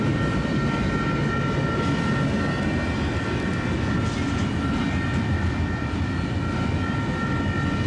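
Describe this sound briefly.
Double-stack intermodal well cars of a freight train rolling through a grade crossing, the wheels rumbling and clattering.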